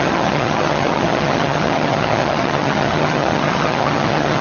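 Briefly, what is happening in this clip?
Shallow rocky mountain stream rushing and splashing over boulders in a steady, unbroken rush of water.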